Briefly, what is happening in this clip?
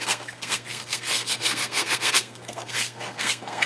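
Stiff bristle paintbrush scrubbing and dabbing paint onto a hollow paper-mache coconut shell built over a balloon: rapid, short scratchy strokes in bursts.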